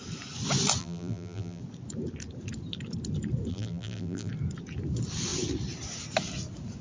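Small dog chewing and licking food offered from a hand, faint with many small clicks. A brief louder noise comes about half a second in.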